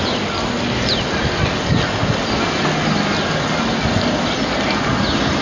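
Wind buffeting the microphone as a low, uneven rumble over a steady outdoor hiss, with a brief louder bump about two seconds in. Faint, short, high chirps come and go throughout.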